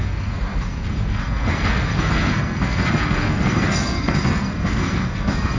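CSX freight cars, centerbeam flatcars, rolling past over a railroad diamond: steady wheel rumble with rapid clacking as the wheels cross the rail joints, and a brief high wheel squeal about four seconds in.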